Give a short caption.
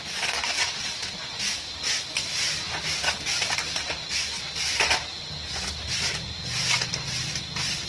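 Stick broom (a walis tingting of thin coconut-leaf ribs) sweeping dry leaves and dirt across bare ground: an irregular run of short scratchy strokes. A faint steady high tone runs underneath.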